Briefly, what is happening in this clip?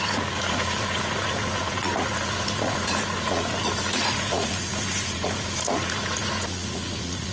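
Bread sweets deep-frying in hot oil and ghee in a metal kadai, a steady sizzle, with sharp clicks and scrapes of a perforated metal slotted spoon turning and lifting them.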